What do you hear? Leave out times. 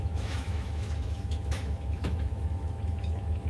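Food stall kitchen sounds: scattered sharp clinks of chopsticks and utensils against bowls and metal pots over a steady low hum.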